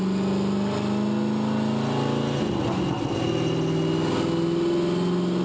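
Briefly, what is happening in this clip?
Twin-turbo Ford GT engine running on a chassis dyno.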